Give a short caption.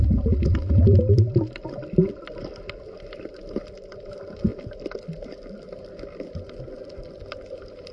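Muffled underwater sound from a submerged camera. Water gurgles and churns against the housing.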